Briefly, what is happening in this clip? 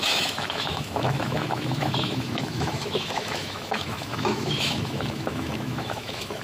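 Pot of tom yum soup boiling: faint, steady bubbling and popping.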